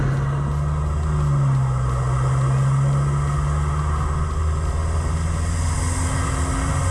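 Audi S3 8V's turbocharged four-cylinder engine pulling at a steady road speed, over tyre roar and wind noise. The engine note drops a little about a second in, then holds steady.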